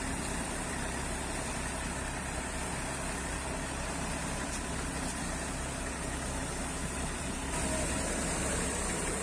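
Diesel Eicher 380 tractor running steadily under load, driving a wheat thresher through its PTO shaft as sheaves of wheat are fed in. The combined engine and threshing-drum noise is steady and gets a little louder about seven and a half seconds in.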